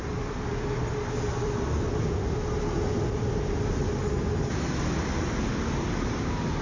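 Loud, steady noise of heavy city road traffic, buses and cars, heard from above the road.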